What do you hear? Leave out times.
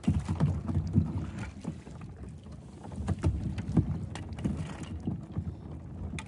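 Thin lake ice breaking and scraping against a plastic kayak's hull as it is pushed through.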